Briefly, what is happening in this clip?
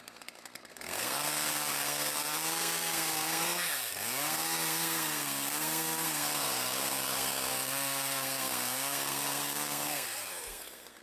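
Gas chainsaw felling a tree.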